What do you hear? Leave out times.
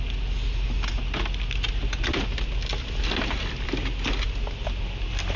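Framed pictures being flipped through by hand, with several sharp clacks of frames knocking against one another, over a steady low hum.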